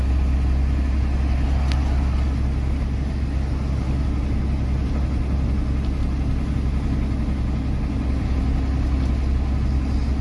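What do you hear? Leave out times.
Hino truck's diesel engine running steadily at cruising speed with tyre and road noise, heard from inside the cab.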